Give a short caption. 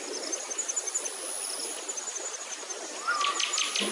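Natural ambience of insects and birds.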